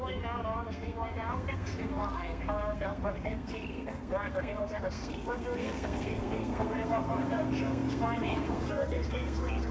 Hudson Speedway - Supermodified Heat Races
Heat Races for the SMAC 350 Supermodifieds